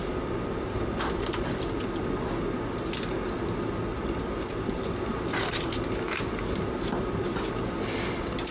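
Small scratches and clicks of a craft knife and snap-off cutter working screentone on paper against a ruler, with the sheet being handled and rubbed down, over a faint steady hum.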